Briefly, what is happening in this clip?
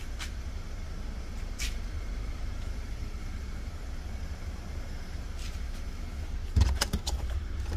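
2012 Audi A4 quattro's petrol engine running steadily, heard close up, with a wavering high whine over a low hum.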